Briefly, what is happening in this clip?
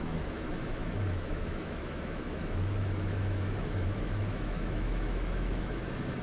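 Scania K230IB coach's 230 hp Scania DC9 diesel engine running on the move: a low drone that grows louder and eases off again several times, with a steady rumble of road noise.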